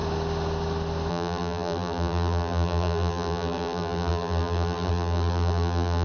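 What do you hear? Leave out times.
Single-engine Cessna's piston engine and propeller droning steadily in level flight, heard from inside the cabin.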